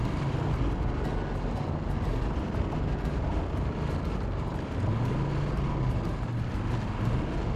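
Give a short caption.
Moto Guzzi Griso 1200 Sport's V-twin engine running under way, its pitch rising and falling with the throttle, over a steady rush of wind and tyre noise on gravel.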